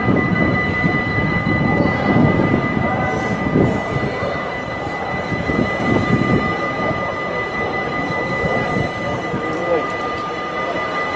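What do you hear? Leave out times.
Railway station platform ambience.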